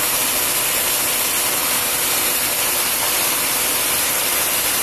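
Vertical milling machine running, its end mill taking a power-fed cut: a steady, even hiss with a faint hum under it.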